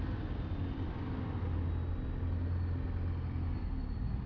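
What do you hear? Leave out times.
Town-centre street traffic with a bus engine running close by, a low steady rumble.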